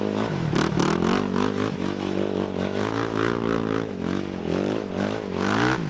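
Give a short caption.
Honda TRX400EX quad's single-cylinder four-stroke engine revving up and down again and again under bursts of throttle as the ATV slides on loose dirt, with tyres scrabbling in the gravel. A few short clicks come just before the engine sound starts.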